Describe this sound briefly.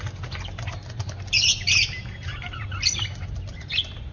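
Budgerigars chirping and chattering.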